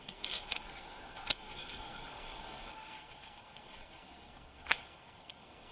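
A few sharp clicks or snaps: a quick cluster just before half a second in, the sharpest just under one and a half seconds in, and one more about four and a half seconds in.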